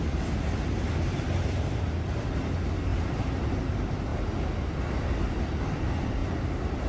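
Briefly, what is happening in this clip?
Amtrak train hauled by a Siemens ACS-64 electric locomotive passing close by, a steady loud rumble of wheels on rail throughout.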